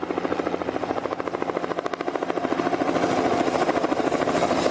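A large wasp buzzing inside a glass jar, a rapid fluttering buzz that grows gradually louder.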